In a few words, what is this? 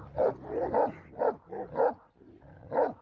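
dog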